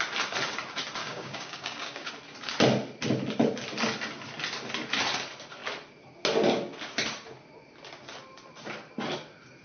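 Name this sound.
plastic packaging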